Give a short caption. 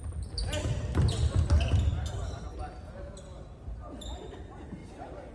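Basketball bouncing on a hardwood gym floor during play, with voices of players and spectators, all echoing in a large gymnasium.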